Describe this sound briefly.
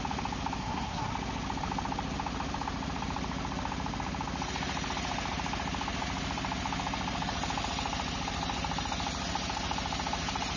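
Home-built bandsaw mill sawing lengthwise through a teak slab.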